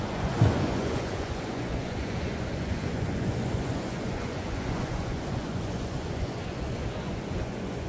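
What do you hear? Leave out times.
Winter sea waves breaking against a rocky shore, a steady wash of surf with wind buffeting the microphone.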